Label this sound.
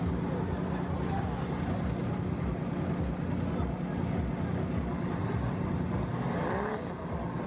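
off-road vehicle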